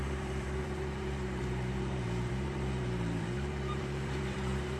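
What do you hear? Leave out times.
Heavy construction-machine engine running steadily, its pitch dipping briefly a few times as if loaded.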